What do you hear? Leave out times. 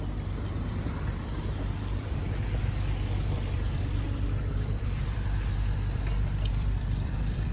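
Road traffic: vehicle engines running, with a steady low engine hum.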